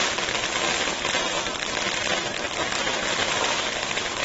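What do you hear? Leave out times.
Ground fireworks going off without a break.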